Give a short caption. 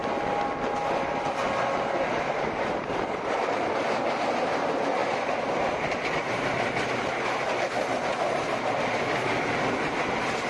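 Two passenger trains running side by side at speed on parallel tracks, heard from the open doorway of one: a loud, steady rumble and clatter of wheels on rails.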